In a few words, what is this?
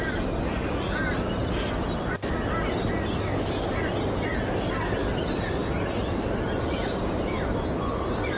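bird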